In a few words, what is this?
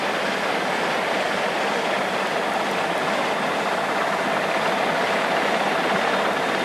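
ambient noise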